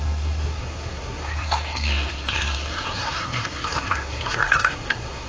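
Water poured from a plastic bottle into a drinking glass, faint splashing and filling that starts about one and a half seconds in and stops near the end.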